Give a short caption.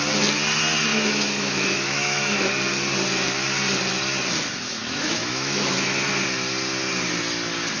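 Small gasoline lawn mower engine running under load while mowing thick, overgrown grass. Its pitch repeatedly dips and recovers, and it grows louder and fainter as the mower moves nearer and farther.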